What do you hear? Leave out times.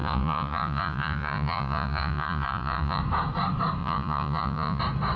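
LGB garden-scale model train running along its track, heard from on board.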